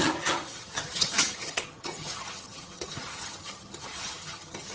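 Soft wet squishing and rustling of a hand working minced meat and spices together in a stainless steel bowl, with a few light knocks near the start.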